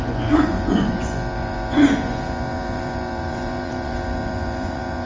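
Steady electrical mains hum, a buzz with many overtones, with a few brief words of a man's voice about half a second and two seconds in.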